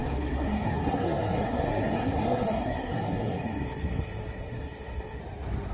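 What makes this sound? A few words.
train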